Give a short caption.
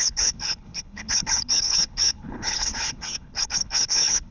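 Blue tit nestlings begging for food from a parent at the nest.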